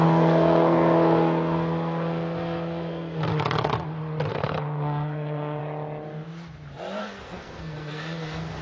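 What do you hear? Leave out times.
Rally car engines at full throttle, one car after another, the first an Opel Adam rally car. The engine note climbs and drops with each gearchange, holds one long high-revving note, and a few sharp cracks come in between.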